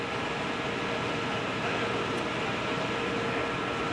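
Steady mechanical hum with a couple of faint held tones in it, running evenly without change.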